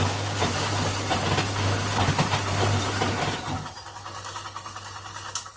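1988 Miele WS 5406 front-loading washing machine in its wash phase: the motor hums and the drum tumbles laundry through soapy water, then the drive stops about four seconds in for the pause between drum reversals, with a single click near the end.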